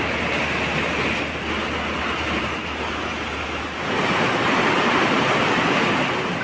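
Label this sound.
rain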